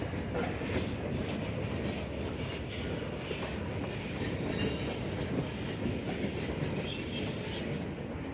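Freight cars, loaded centerbeam flatcars and gondolas, rolling past on yard track. The sound is a steady rumble with the wheels clacking now and then over rail joints.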